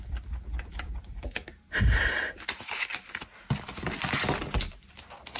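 Hands handling paper banknotes and a challenge card: rustling and light tapping, with one louder thump and rustle about one and a half seconds in.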